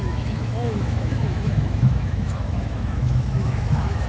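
Police motorcycles passing slowly on a wet road, their engines giving a steady low rumble, with voices of the crowd chattering around.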